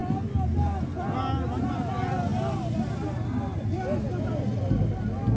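A large crowd on the move, with many voices talking and shouting over one another at once.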